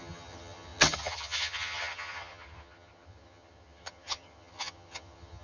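A single rifle shot about a second in, its echo rolling away over the next second and a half, followed by a few sharp clicks near the end.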